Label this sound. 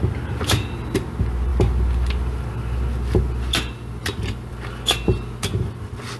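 meat tenderizer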